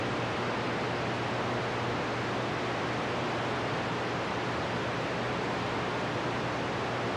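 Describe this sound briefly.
CB radio receiver hissing with steady static from its speaker, with a low hum underneath. No station is coming through, only open-channel band noise with the signal meter barely moving.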